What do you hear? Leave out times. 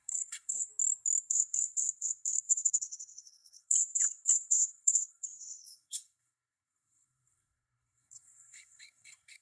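Asian glossy starling (cucak keling) singing.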